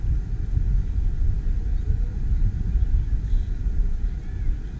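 Loud, uneven low rumble, with faint short high calls now and then.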